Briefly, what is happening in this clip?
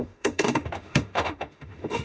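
Hands working at a power inverter's battery-cable terminals.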